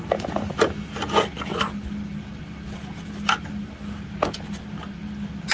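An SSD's cable connector is handled and pushed into its port on a computer motherboard. There are faint rustles and small ticks, then one sharp click a little before the end as the connector seats and latches fully home.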